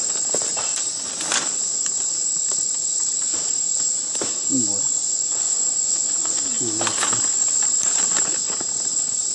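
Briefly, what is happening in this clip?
Steady high-pitched drone of a rainforest insect chorus, with a few sharp clicks or snaps rising above it a few times.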